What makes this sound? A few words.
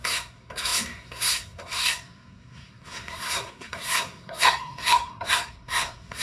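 wood rasp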